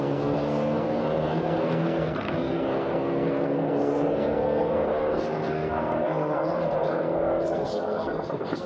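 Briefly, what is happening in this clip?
Mitsubishi Lancer Evolution X rally car's turbocharged four-cylinder engine at full throttle, revving up through the gears with the pitch climbing and dropping at each shift.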